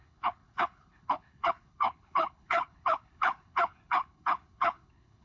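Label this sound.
turkey call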